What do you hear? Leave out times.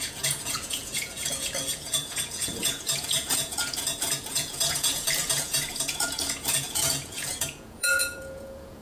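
A wire whisk beating a thin egg-and-milk mixture in a glass bowl.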